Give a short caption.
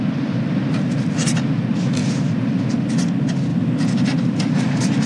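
Pen scratching on paper in quick short strokes as letters are signed, over a steady low rumble.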